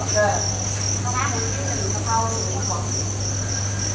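Insects chirping steadily in a high, fast-pulsing drone, over a faint low hum, with a few faint short calls about halfway through.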